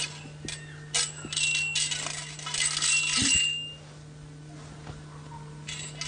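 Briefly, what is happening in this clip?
A metal staff clinking and ringing in several quick bursts as it is swung and spun, over a steady low hum.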